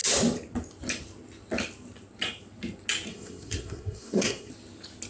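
A person chewing a mouthful of rice and boiled mutton, with wet lip smacks and mouth clicks at irregular intervals, roughly once a second.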